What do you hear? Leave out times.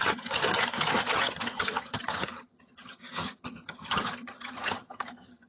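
Crinkly plastic potato-chip bag being handled, in repeated bursts of crinkling and rustling with short pauses between them.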